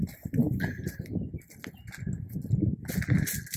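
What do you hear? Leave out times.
Footsteps crunching on gravel at an irregular walking pace.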